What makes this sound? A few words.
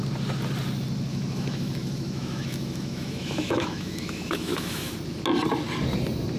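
ice cubes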